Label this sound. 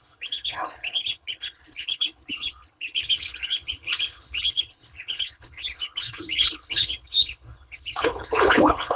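duckling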